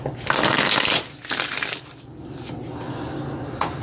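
A deck of tarot cards being shuffled: a loud, quick rustling riffle about half a second in, then softer handling of the cards and a single sharp click near the end as a card is laid down on the table.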